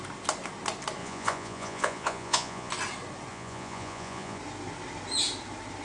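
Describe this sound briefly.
A steel spoon beating eggs with chopped onion in a stainless steel bowl.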